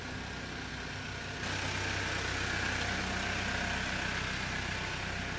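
Jeep Wrangler's engine running at low speed as it drives slowly past towing a tandem-axle trailer: a steady low hum that gets louder about a second in.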